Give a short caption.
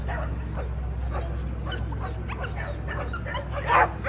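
Pit bull dogs barking.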